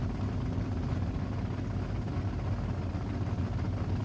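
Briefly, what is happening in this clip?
Outerlimits performance catamaran's engines idling, a loud, low, steady running sound that does not change.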